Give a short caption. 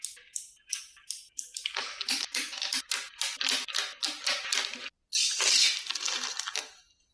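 Small magnetic balls clicking and snapping together as they are pressed into place by hand.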